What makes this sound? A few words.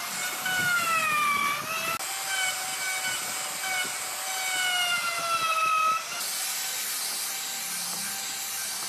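router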